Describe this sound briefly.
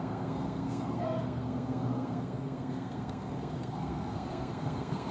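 A 2007 Pierce Quantum fire engine's diesel engine running as the truck passes on the road.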